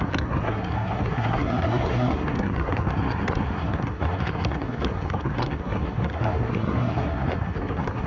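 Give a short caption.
Straight-piped turbocharged Audi A4 exhaust at the tailpipe.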